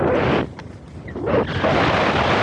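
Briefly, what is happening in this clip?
Wind rushing over a camera microphone during a fast downhill run on snow.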